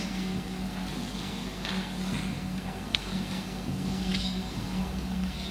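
A marker writing on a whiteboard, heard as a few faint taps and scratches, over a steady low electrical or ventilation hum in the room.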